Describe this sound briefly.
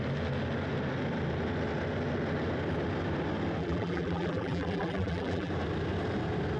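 IMCA modified race cars' V8 engines running together as a pack, a loud, continuous engine drone whose pitch shifts a little as the cars go around.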